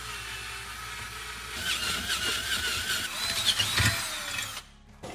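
Cordless drill boring a new hole through a steel lower control arm: a steady motor whine and bit grinding with a wavering pitch. It gets louder about two seconds in as the bit cuts, then stops near the end.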